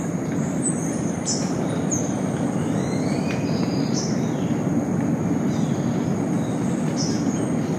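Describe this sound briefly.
Rainforest dawn chorus.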